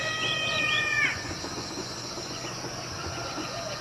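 A rooster crowing: the held end of its call, which drops off a little over a second in. Under it runs a steady, high insect drone.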